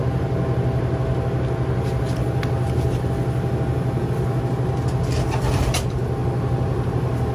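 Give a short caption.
Steady low machine hum at a constant pitch, with a few brief light clicks and rustles.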